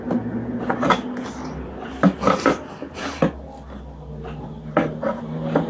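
A few sharp clicks and taps as makeup items are handled: a makeup brush put down and an eyeliner pencil picked up, over a faint steady room hum.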